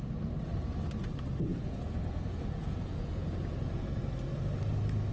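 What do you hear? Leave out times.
Pickup truck carrying a camper driving at highway speed, heard from inside the cab: a steady low drone of engine and road noise.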